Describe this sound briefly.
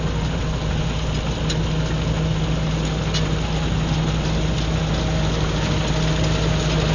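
Kartar 3500 combine harvester's diesel engine and machinery running steadily under load while harvesting rice: a loud, even mechanical drone.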